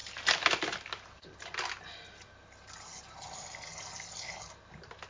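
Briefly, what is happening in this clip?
Scattered knocks and clinks of plastic containers and utensils being handled while colorant is measured into soap batter.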